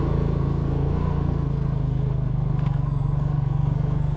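A small motor engine running steadily at an even speed, close to the microphone.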